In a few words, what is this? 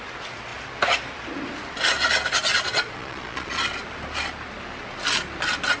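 masonry work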